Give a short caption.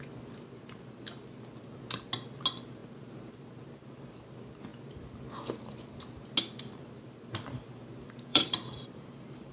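A metal spoon clinking against a soup bowl as soup is spooned up and eaten, with soft eating sounds between.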